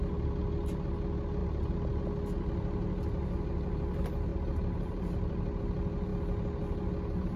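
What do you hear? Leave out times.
Mercedes-Benz O405 city bus engine running steadily at idle, heard from aboard the bus.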